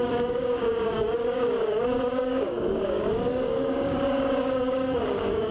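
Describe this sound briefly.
FPV drone's electric motors and propellers whining as heard from its onboard camera, with wind noise.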